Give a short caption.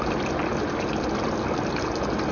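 Chicken curry simmering in a pan: a steady bubbling with faint small pops.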